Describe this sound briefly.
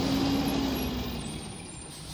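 Mack MR rear-loader garbage truck pulling up, its engine pitch rising and falling.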